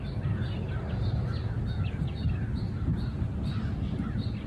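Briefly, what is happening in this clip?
Wild birds calling.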